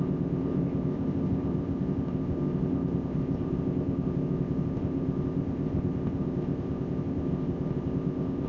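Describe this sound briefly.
Airbus A319's jet engines at takeoff thrust, heard in the cabin over the wing: a steady loud roar with a constant high whine, through the takeoff roll and lift-off.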